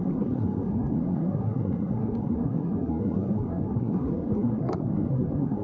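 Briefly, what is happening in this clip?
Steady cabin noise of an Airbus A320-232 in flight on approach with flaps extended: a low rumble of airflow and its IAE V2500 turbofan engines, with a faint steady hum and a few light ticks of cabin rattle.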